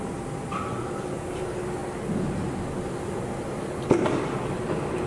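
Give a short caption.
Motorized ram adjustment of a 110-ton Niagara OBI press running in two runs.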